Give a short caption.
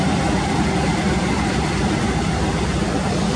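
Diesel locomotive engine running steadily, a low even drone with no change in speed.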